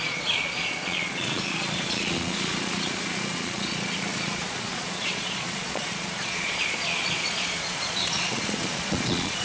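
Birds chirping in the trees in quick runs of short, falling notes, one run at the start and another about two-thirds of the way through, over a steady outdoor background hum.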